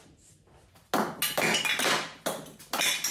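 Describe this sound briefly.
Woodworking shop sounds: sharp wooden knocks and rubbing as lumber is set down and slid on a worktable, and a hammer tapping mahogany plywood dovetail pieces together.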